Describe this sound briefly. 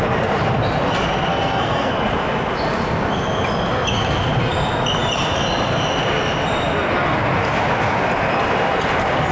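Badminton hall din: a steady hubbub of many voices across a large echoing hall. Scattered sharp racket-on-shuttlecock hits and short shoe squeaks on the wooden court run through it.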